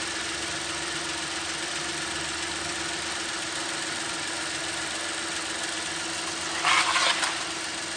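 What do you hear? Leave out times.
2010 Mazda CX-9's 3.7-litre V6 idling steadily.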